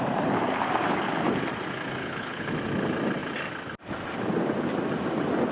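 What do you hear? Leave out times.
Toyota Hilux Revo Rocco pickup's 2.8-litre diesel engine running, a steady, even noise without a clear pitch.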